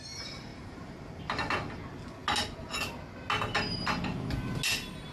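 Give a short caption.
Hammer striking the steel parts of a submersible pump motor being dismantled: about ten sharp, irregularly spaced metal clanks, some with a short metallic ring.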